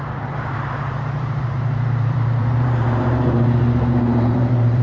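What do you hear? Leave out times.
Steady outdoor roar of road traffic.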